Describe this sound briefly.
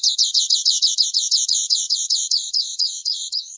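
Grassland yellow finch (Sicalis luteola) singing.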